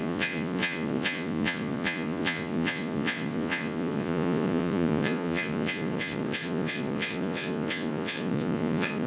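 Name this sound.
hammer on anvil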